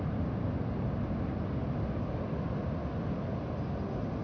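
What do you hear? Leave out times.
Surf breaking on a distant reef edge, a steady, even rushing noise with no single waves standing out.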